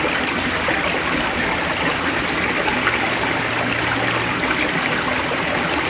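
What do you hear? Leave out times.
Small brook trout stream at low flow, water running and trickling steadily over rocks.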